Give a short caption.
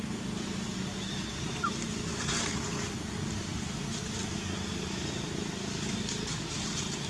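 Dry fallen leaves rustling and crackling in short bursts as a macaque rummages through the leaf litter with its hand, over a steady low outdoor rumble.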